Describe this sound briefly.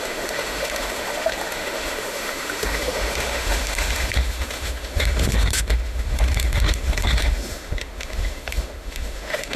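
Wind buffeting the microphone of a bicycle being ridden, heavy rumbling gusts, mixed with the hiss of the tyres and scattered rattles and clicks from the bike.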